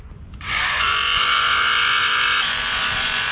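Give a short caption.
Cordless drill driving a screw into a strip plank on the hull.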